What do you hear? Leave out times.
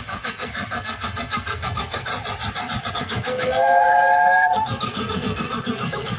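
LNER A4 steam locomotive 'Sir Nigel Gresley' working a train towards the listener with quick, even exhaust beats.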